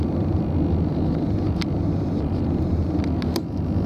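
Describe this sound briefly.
Steady low engine rumble with a humming drone, heard from behind a car's glass.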